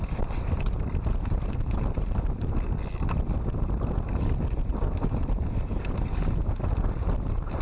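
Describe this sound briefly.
Wind buffeting the microphone of a handlebar-mounted camera on a cyclocross bike being ridden hard, with the bike rattling and knocking over rough ground.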